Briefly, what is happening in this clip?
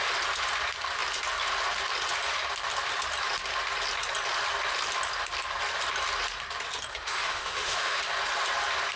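Brass 9mm cartridge cases clinking and clattering without let-up as an automated headstamp-sorting machine feeds them and drops them into its bins.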